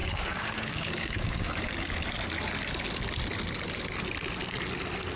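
Water running steadily from a tap and splashing as hands and head are wetted under it.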